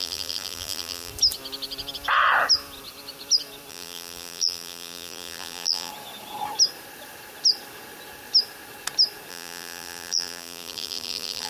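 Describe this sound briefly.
Siberian roe deer buck barking.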